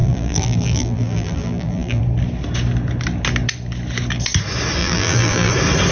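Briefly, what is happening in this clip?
A wooden stir stick scraping and tapping against a plastic mixing cup as thick epoxy resin is scraped out into silicone putty molds, giving scattered light clicks.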